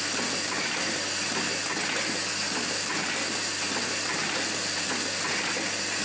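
Automatic assembly machine for flint-wheel lighter heads running: a steady hiss over a constant low hum, with a light mechanical clatter of its moving parts.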